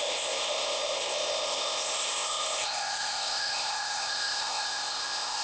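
Countertop electric blender running, pureeing shallots and ginger with water: a loud, steady motor whir whose pitch steps up about two and a half seconds in.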